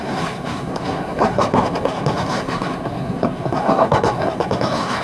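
Hands handling stickers and rubbing them down onto a plastic ATV body panel. It makes faint rustling and scratching, with scattered small clicks.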